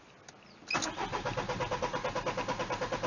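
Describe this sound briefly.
Citroën Synergie's 1.9 XUD9 four-cylinder turbo-diesel turned over on the starter motor without firing, its fuel solenoid disconnected, to build oil pressure after an oil change.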